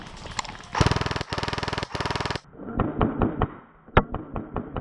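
Airsoft electric rifle firing full-auto in three quick bursts of about half a second each, starting about half a second in. Then comes a string of separate sharp shots, about five a second.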